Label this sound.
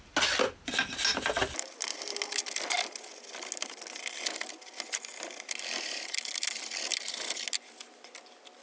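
wire brush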